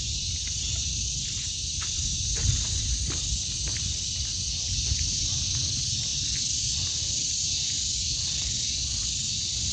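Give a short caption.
Steady, shrill insect chorus outdoors: a constant high hiss with a fast, even pulsing edge.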